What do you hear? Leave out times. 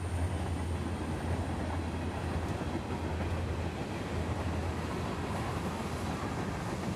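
Wheeling & Lake Erie freight train passing.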